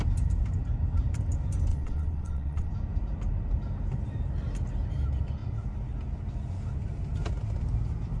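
Steady low rumble of a car rolling slowly, heard inside the cabin, with scattered light clicks and rattles.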